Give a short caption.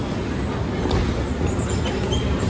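Steady low rumble of a moving walkway running, with two sharp knocks on its metal.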